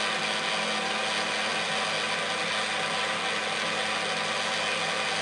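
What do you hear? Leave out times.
Quorn tool and cutter grinder running steadily, its motor and coarse straight wheel giving a hum made of many steady tones.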